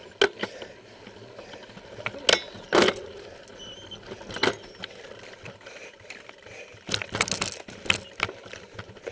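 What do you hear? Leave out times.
MSC mountain bike ridden fast over a rough dirt singletrack, picked up by a camera on the handlebars: a steady rattle of the bike with irregular sharp knocks and clatter from bumps, coming in several louder clusters.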